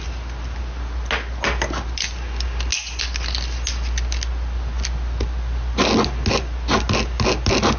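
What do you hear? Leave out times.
Ballpoint pen writing on paper.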